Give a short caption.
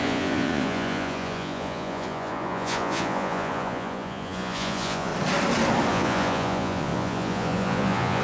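Distant jet engine noise from a Boeing 737-800 taxiing at low thrust: a continuous rumble with a faint low hum that swells and fades several times.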